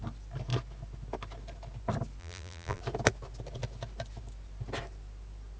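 A block of paper held between wooden boards is knocked twice on a cutting mat to square it. This is followed by scattered light clicks, knocks and rubs as plastic quick-grip bar clamps are worked onto the boards.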